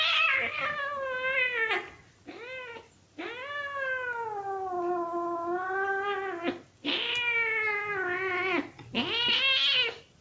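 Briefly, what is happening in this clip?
Cat yowling during rough play-fighting between a mother cat and her kitten.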